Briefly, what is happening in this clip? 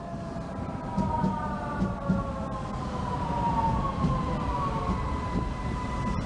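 Vienna U-Bahn Type V train pulling into the platform.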